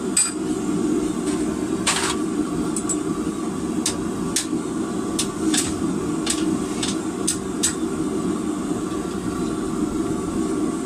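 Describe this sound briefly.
A gas forge burner runs steadily underneath sharp metal clinks and taps as forge-heated rebar is twisted.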